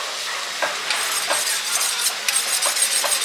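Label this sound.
knife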